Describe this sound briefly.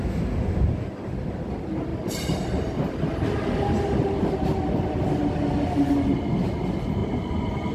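SMRT C751B electric train running into the station and braking, its Fuji Electric VVVF inverter and traction motors whining in a pitch that falls as the train slows, over a steady rumble of wheels on rail.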